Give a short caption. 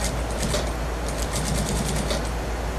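Industrial sewing machine stitching a suit sleeve slowly, in short starts and stops: scattered needle clicks.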